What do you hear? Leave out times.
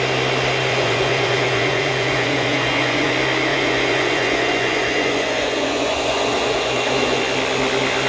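Dynabrade DB8 forced-rotation dual-action polisher (8 mm stroke) running steadily at speed setting 4 while polishing car paint, holding an even pitch and level throughout.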